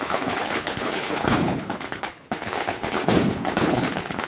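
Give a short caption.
A long string of firecrackers going off in a rapid, continuous crackle.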